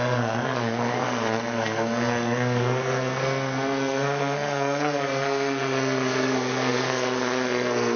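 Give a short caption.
Cummins diesel engine of a Dodge Ram pickup running hard under load, dragging a weighted pulling sled down the track. The engine note holds steady with slight wavering.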